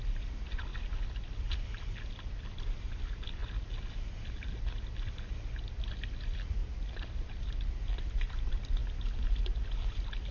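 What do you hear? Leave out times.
A hooked fish thrashing at the surface beside a kayak: water splashing and sloshing, with many scattered light crackles and clicks over a steady low rumble.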